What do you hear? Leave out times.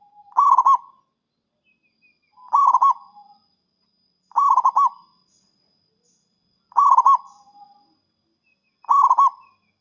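Zebra dove (perkutut) cooing.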